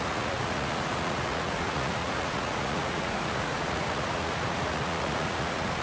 Devils Den State Park - Night Time Campground Sounds
Night time sounds of Campground E at Devils Den State Park. It is mostly quiet with the exception of Lee Creek running in the background.
Arkansas, United States, 15 April 2022